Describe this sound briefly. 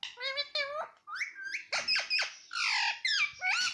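Ringneck parakeet chattering in a run of squeaky, gliding, speech-like syllables. Before and after.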